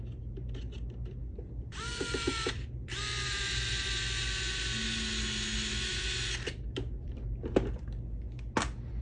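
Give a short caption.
Small cordless electric screwdriver running: a short burst.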